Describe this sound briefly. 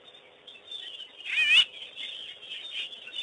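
Wild birds calling: a continual chatter of high chirps.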